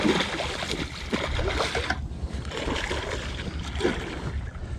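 A hooked bowfin thrashing and splashing at the surface of shallow water as it fights the line, with a short lull about two seconds in.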